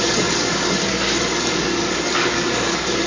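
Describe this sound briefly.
Stainless-steel drum wine press running during a whole-cluster press cycle: a steady rushing hiss over a low hum.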